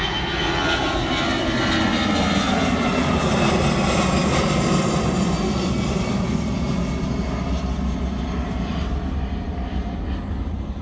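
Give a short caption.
Jet airliner climbing out after takeoff and passing overhead: a loud jet roar with whining engine tones that slide down in pitch as it goes over.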